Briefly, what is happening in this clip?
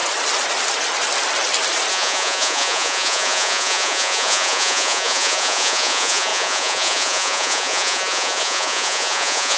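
Steady rainfall, an even hiss of falling rain with dense tiny pattering and no thunder.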